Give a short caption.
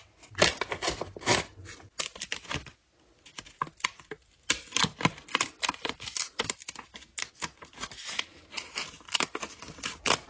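Close-miked handling of craft supplies: taps, clicks and rubbing on a clear plastic storage box and a foam ink-blending tool.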